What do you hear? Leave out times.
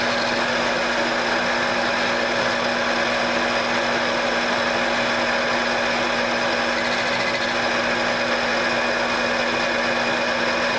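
A few light clicks.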